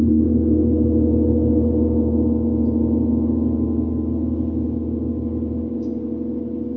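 Gong struck once with a mallet, then ringing with a deep hum and several steady tones that slowly fade; its deepest rumble drops away about six seconds in.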